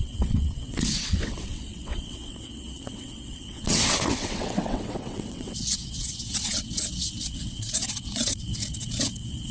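A single firework bang about three and a half seconds in, with a short crackling tail. After it come light clicks and scuffs as a shell's fuse is set into a mortar tube.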